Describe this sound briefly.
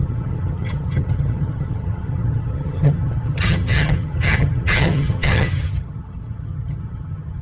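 Cordless impact driver driving a wood screw through a metal mounting bracket into a wood wall.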